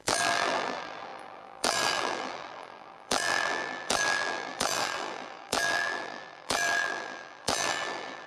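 Walther PPK/S .380 pistol fired eight times at a steady pace, the first shot a double-action pull. After most shots a steel target rings.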